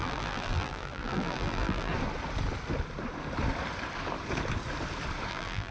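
Water churning and splashing as a shark attacks a hooked tarpon close to a kayak, over steady wind noise on the microphone, with a few light knocks.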